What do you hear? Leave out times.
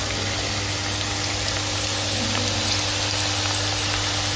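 Pork and potato pieces frying in rendered pork fat in a covered pan: a steady soft sizzle with scattered small crackles.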